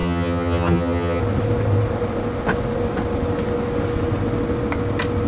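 Homemade surge tester firing 2 kV transient pulses into a multimeter's terminals: a series of sharp snapping clicks, five in all. The loudest comes right at the start and two come close together near the end, over a steady faint hum.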